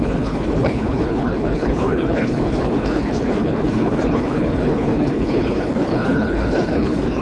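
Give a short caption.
Vintage R1-9 subway train running from a station into the tunnel: a loud, steady rumble of wheels on rail and the running gear, echoing in the tunnel.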